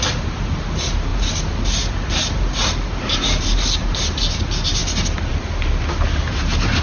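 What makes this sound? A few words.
pastel stick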